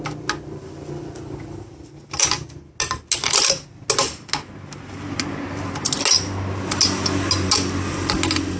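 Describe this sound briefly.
Ratchet wrench and spark plug socket clicking and clinking in irregular quick runs as a spark plug is turned down and tightened in the cylinder head of a Kia Sportage 2.0 engine.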